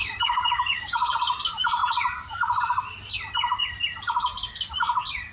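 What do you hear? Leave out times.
Woodland ambience.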